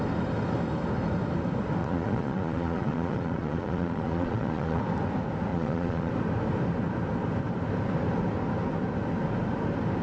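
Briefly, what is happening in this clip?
Steady in-cabin drone of a 2016 Volvo XC90 D5 at high speed under full acceleration in eighth gear, its 2.0-litre twin-turbo four-cylinder diesel pulling hard while speed climbs slowly toward 200 km/h, mixed with wind and road noise.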